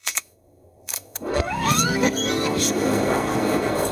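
Old audio equipment being switched on: a sharp switch click, a few fainter clicks, then a sound sweeping steeply up in pitch that settles into steady crackling static over a low hum.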